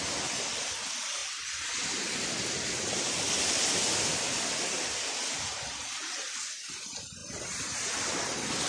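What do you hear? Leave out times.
Sea surf washing onto a sandy beach, mixed with wind buffeting the phone's microphone.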